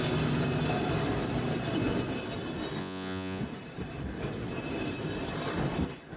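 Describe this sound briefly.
Fukui Railway tram approaching and passing close by on street track, running with a rumble and a high-pitched squeal from the wheels on the rails.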